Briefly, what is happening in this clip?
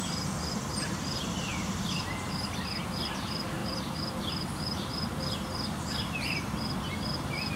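Outdoor ambience.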